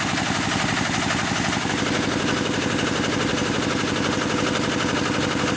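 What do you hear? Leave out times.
Small diesel engine running steadily.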